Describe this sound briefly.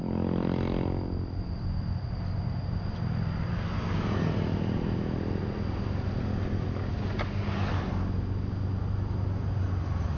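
Road traffic: cars and motorcycles passing on a road, engines running with several pass-bys.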